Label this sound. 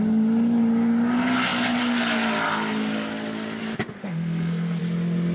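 car engine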